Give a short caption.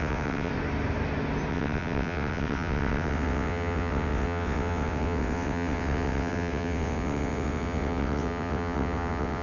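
Boat engine running steadily, a low even drone.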